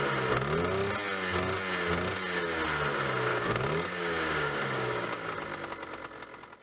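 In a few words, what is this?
moped engine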